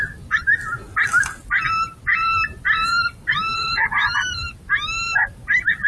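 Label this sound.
coyote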